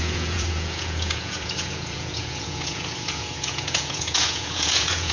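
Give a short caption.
Aquarium filter and aeration running: water bubbling and trickling over a steady low hum.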